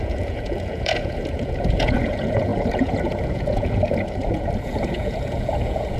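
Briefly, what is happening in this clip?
Underwater sound picked up through a waterproof camera housing: a steady gurgling and bubbling of air venting from Sea Trek diving helmets.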